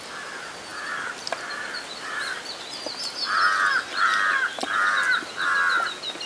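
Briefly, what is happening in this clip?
Crows cawing in repeated series of two to five caws.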